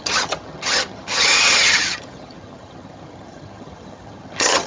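Cordless drill-driver backing screws out of a metal gate hinge, run in short bursts: a few brief pulses, then one longer run of just under a second with its whine bending in pitch, then two quick bursts near the end.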